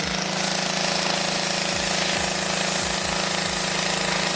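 Petrol pressure washer's small engine running steadily at one speed, a loud even drone.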